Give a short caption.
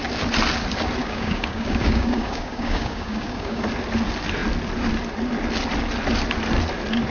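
Mountain bike riding along a leaf-covered dirt trail: wind rushing on the microphone over tyre noise on dry leaves and dirt, swelling and easing.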